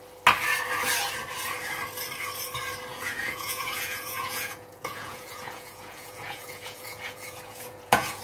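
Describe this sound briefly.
A utensil stirring and scraping through frying onions and tomatoes in a large stainless-steel roasting pan, with frequent sharp knocks against the metal.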